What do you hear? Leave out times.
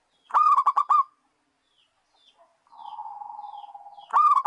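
Zebra dove (perkutut) cooing.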